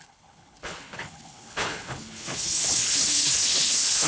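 A few light metallic knocks, then steam hissing loudly from the locomotive for about two seconds, starting a little past halfway and cutting off suddenly near the end.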